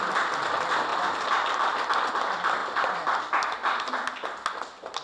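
Audience applauding: a dense patter of many hands clapping that thins out and dies away near the end.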